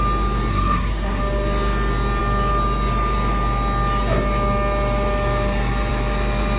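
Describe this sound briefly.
Forklift running as it drives slowly with a slung load: a steady mechanical hum with a low drone and a few high whining tones.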